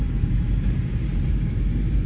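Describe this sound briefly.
A steady low machine rumble, like a running motor or engine.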